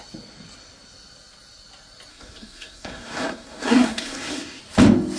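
Handling sounds: rubbing and scraping, then a sharp knock about five seconds in.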